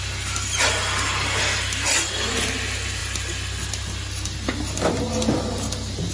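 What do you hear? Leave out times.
Milking machine: a steady hum of the vacuum system.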